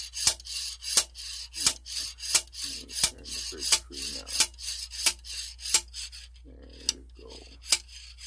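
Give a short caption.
Hydraulic lifter being worked up and down in its bore in a small-block V8 engine block with a lifter puller tool.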